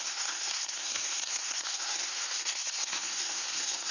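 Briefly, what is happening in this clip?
Sliced onions and ginger-garlic paste frying in hot oil in a kadhai: a steady, hissing sizzle full of fine crackles.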